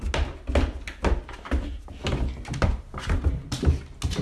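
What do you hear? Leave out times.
Golden retriever play-biting and mouthing a person's arm, making small vocal noises, with many irregular knocks and thumps from the close, moving handling.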